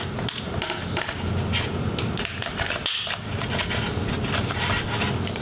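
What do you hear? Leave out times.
Plastic display bezel of a laptop being pried and worked loose from the lid's back cover by hand.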